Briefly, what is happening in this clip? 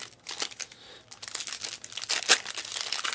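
Foil wrapper of a Panini Mosaic basketball card pack crinkling and crackling as it is handled and opened, in irregular bursts with short pauses.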